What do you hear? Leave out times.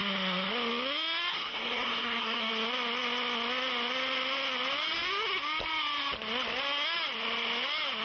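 Nitro glow engine of a Traxxas Revo 3.3 RC monster truck running close to the chassis-mounted camera, its high buzzing pitch rising and falling several times as the throttle is opened and eased off.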